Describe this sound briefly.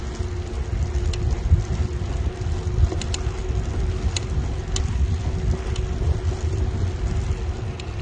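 Wind rumbling on the microphone of a moving electric bike, with a steady faint hum from its motor and a few short sharp ticks scattered through.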